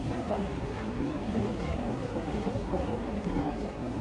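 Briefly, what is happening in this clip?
Cabin noise inside a JR 381 series electric train running at speed: a steady low rumble of wheels on rail, with faint knocks now and then.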